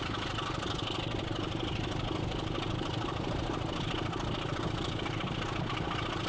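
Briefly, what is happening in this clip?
Sulzer six-cylinder diesel engine of a Class 25 locomotive working steadily as it hauls the train, heard from a window of one of its coaches.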